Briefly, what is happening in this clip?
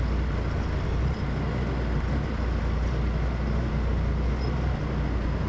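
Fendt tractor's diesel engine running steadily as it reverses with a manure spreader in tow.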